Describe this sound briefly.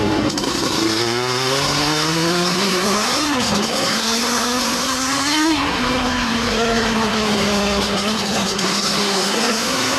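Yamaha Banshee's twin-cylinder two-stroke engine under way, its pitch climbing and dropping several times with the throttle.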